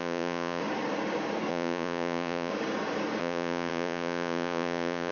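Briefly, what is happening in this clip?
Steady, loud machinery noise with a hum of several pitches, from the Tuxham hot-bulb semidiesel engine and the equipment around it.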